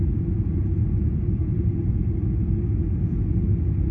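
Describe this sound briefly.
Steady low roar of a Boeing 737-800's CFM56 engines and rushing airflow, heard inside the cabin as the jet descends on approach with its flaps extended.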